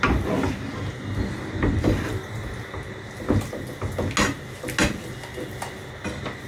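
A spatula stirring and scraping thick white sauce of butter-flour roux and milk in a non-stick frying pan, with scattered clicks and knocks of spatula against pan; two sharp knocks about four and four and a half seconds in are the loudest.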